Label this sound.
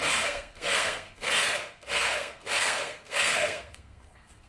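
power drill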